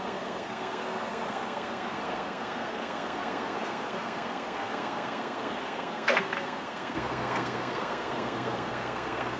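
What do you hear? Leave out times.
Timber truck's diesel engine running steadily.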